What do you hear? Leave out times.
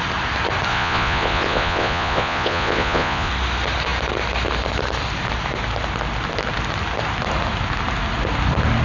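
Heavy rain falling: a steady hiss with many sharp, close drop impacts.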